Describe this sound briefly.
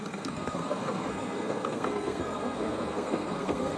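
Small ride-on electric train running along backyard track: a steady motor whine under the clicking of steel wheels over the rails.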